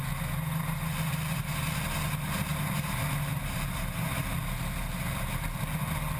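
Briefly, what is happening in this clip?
Honda Gold Wing motorcycle riding at road speed. The engine note rises and falls with the throttle under a steady rush of wind and road noise.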